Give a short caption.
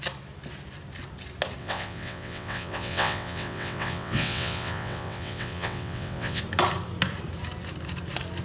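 A metal spoon tapping and scraping in a plastic bowl, mashing raw carp flesh, with irregular sharp clicks, a few louder than the rest.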